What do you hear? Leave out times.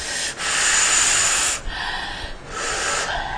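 Instant cup noodles being slurped up with chopsticks: several long, airy slurps with short pauses between them.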